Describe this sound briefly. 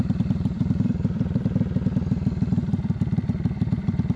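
Predator 212cc single-cylinder four-stroke engine running steadily at idle.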